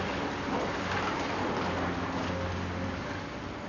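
Cat demolition excavator's diesel engine running steadily under load while its hydraulic demolition attachment breaks up a concrete building, with a dense crackle and crunch of rubble breaking and falling.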